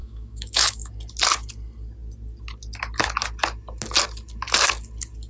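Soft clay strips being pulled out of a silicone mold and pressed onto a bowl of slime, with about four short, sharp handling sounds and several fainter ones in between.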